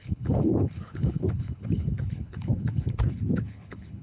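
A runner's footfalls on a paved road with his hard breathing, picked up by a phone held while running: a string of dull thuds with rough breaths between them.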